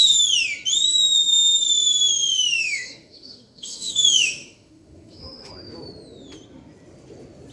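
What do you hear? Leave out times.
Loud, shrill human whistling to a flock of flying pigeons: three long whistles, each rising, wavering and sliding down.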